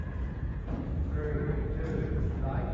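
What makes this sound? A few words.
voice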